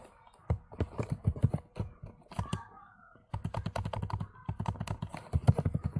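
Typing on a computer keyboard: two runs of quick keystrokes with a short pause between, the second run longer.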